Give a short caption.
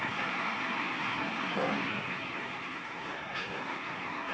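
Small pickup truck's engine running as the truck creeps along the deck of a car-carrier trailer.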